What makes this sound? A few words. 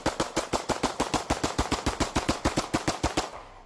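pistol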